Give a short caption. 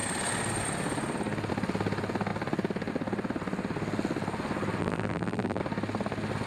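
Denel Rooivalk twin-turboshaft attack helicopter running on the ground: a dense, steady rotor and engine noise with a thin high turbine whine.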